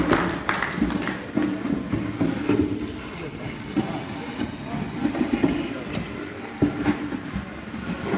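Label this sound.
applause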